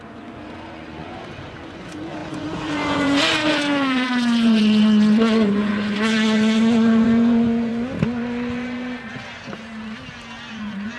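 Rally car engine driven hard, growing loud over a few seconds, its pitch dropping as it goes by. A single sharp crack comes about two-thirds of the way through, then the engine carries on quieter.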